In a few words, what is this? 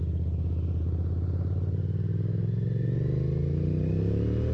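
motorcycle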